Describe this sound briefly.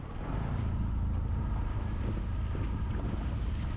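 Boat motor running steadily.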